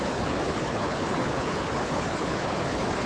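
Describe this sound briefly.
Fast mountain river rushing through a narrow rock gorge: a steady, even noise of churning white water.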